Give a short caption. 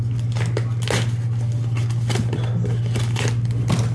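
Foil wrapper of a Pokémon trading card booster pack being torn open and crinkled, irregular sharp crackles and rips throughout, over a steady low hum.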